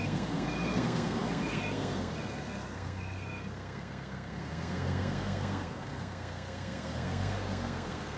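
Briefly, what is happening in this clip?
CASE TX170-45 telehandler's diesel engine running, revving up and down several times as the machine manoeuvres.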